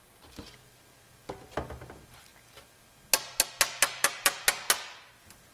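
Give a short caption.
Glass cutter tapping along a freshly scored line in a sheet of mirror glass to run the score before the break.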